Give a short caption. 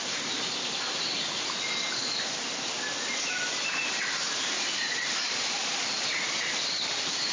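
Outdoor ambience of small birds chirping: short, scattered calls over a steady hiss.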